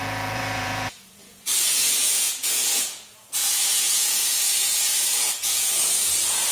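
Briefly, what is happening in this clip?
Undercoat spray gun hissing as underseal is sprayed onto a vehicle's underside, over a steady mechanical hum.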